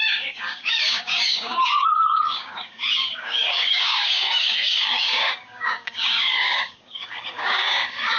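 Red-headed conure giving a string of harsh, raspy squawks and chattering calls, each about a second long with short pauses, and a short rising whistle about one and a half seconds in.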